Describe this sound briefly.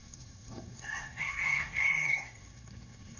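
A rooster crowing in the background several times.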